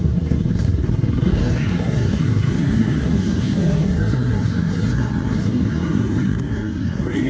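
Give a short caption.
Several dirt bike engines running nearby, their pitch rising and falling as they are revved, with people's voices in the background.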